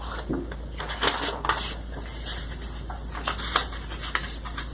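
Coloring book pages being handled and flipped by hand: an irregular run of short, crisp paper rustles and swishes.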